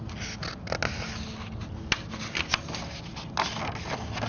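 Pages of a spiral-bound picture book being turned by hand: paper rustling with several sharp crinkles and flaps, the sharpest about two seconds in and a longer rustle a little after three and a half seconds.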